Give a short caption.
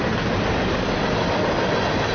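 Horn of a CSX GE ES40DC locomotive sounding a long blast as the train approaches.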